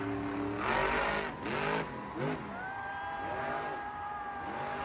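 Monster truck's supercharged V8 revving hard in quick bursts, then held at high revs for a few seconds before its pitch falls away near the end.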